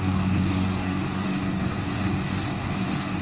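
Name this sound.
combine harvester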